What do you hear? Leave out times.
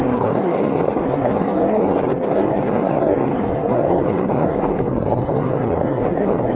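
Rushing wind on the microphone mixed with the hiss and scrape of skis on packed snow during a downhill run.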